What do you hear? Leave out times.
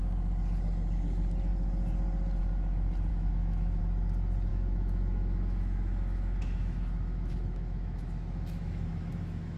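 Six-wheeled amphibious vehicle's engine idling steadily while parked.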